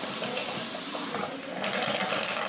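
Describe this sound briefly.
Standard poodle eating dry food from a metal bowl.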